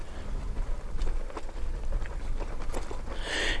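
Wind buffeting and riding rumble on a chest-mounted action camera's microphone as an e-bike rolls over rough, sandy ground, with a few faint knocks.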